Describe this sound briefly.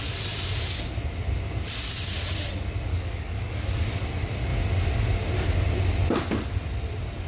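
Compressed-air spray gun with a gravity-feed cup spraying a coat of primer onto a car panel.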